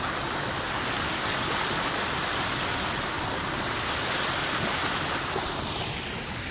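Steady rushing outdoor noise with a high hiss on top, easing off slightly near the end.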